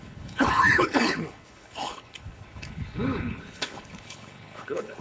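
A man coughing and clearing his throat in a few short bouts, after bouts of vomiting.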